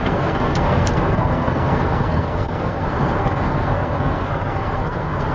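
Steady road and engine noise heard from inside the cabin of a car driving along a highway, with a couple of faint clicks about a second in.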